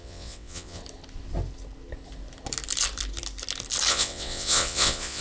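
Foil wrapper of a Prizm basketball card pack being torn open and crinkled by hand, in a run of short, crisp rustles that start about halfway through.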